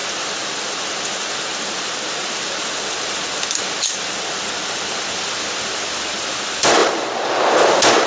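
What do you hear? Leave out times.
CZ-82 pistol firing 9x18 Makarov rounds.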